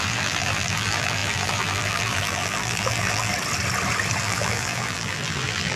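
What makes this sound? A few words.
running water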